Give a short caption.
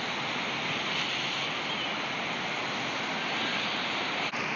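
Steady, loud hiss of rain falling on wet streets and pavement.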